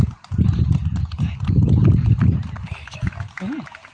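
Uneven low buffeting rumble on the microphone, loudest in the middle, with scattered faint clicks and faint background voices.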